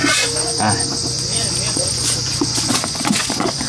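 Hands mixing syrup-soaked boondi in a large aluminium bowl: from about two and a half seconds in, a series of wet slaps, two or three a second and getting louder. Insects buzz steadily and high-pitched behind it.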